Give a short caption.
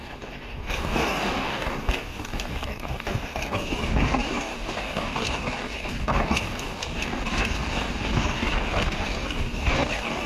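Mountain bike ridden fast down a dirt trail: wind buffeting the microphone over the steady clatter and knocking of tyres and bike on rough ground.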